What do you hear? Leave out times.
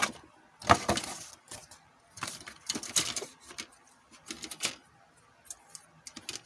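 Plastic model-kit runners being handled in their cardboard box: irregular clicks, clacks and short rustles as the plastic sprues knock together and against the box.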